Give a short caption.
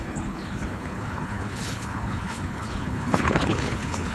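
A steady low outdoor background hum with a few faint high chirps.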